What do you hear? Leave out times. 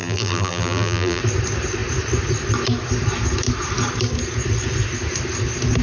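A metal spoon stirring and scraping in a large aluminium basin of jam.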